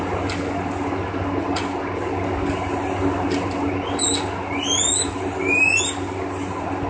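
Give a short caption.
Guinea pigs chewing and rustling through loose hay, with many short clicks over a steady hum.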